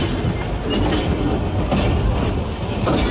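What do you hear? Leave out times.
Passenger train rumbling steadily, with several sharp metallic clanks. Faint voices in the background.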